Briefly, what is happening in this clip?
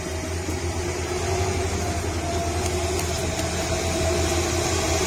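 Diesel engine of a loaded Mitsubishi Fuso cargo truck running with a steady low throb, growing louder as the truck approaches.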